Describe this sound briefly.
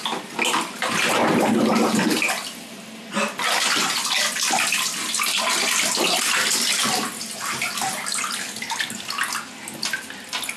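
Bath water sloshing and splashing around a baby in a bathtub, in irregular surges.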